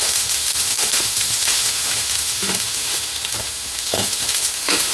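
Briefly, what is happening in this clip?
Kaiserschmarrn batter sizzling in melted margarine in a frying pan while a slotted spatula chops and tears it into pieces.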